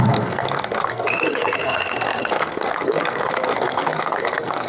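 Crowd applauding, many hands clapping steadily, just after an amplified announcer's voice trails off at the start.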